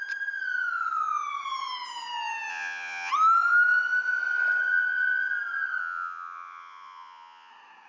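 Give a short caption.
Emergency vehicle siren in a slow wail, sweeping quickly up.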